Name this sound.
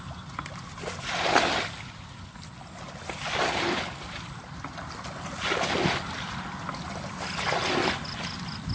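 water splashing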